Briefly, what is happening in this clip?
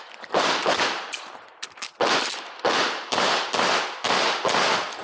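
9 mm Glock 48 pistol fired in rapid strings of shots, groups of quick shots broken by short pauses, as in a practical shooting stage run.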